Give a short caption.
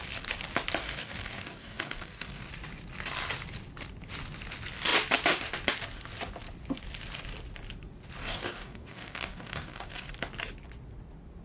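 Plastic parcel wrapping crinkling as it is handled and pulled apart: a black plastic bag sealed with packing tape.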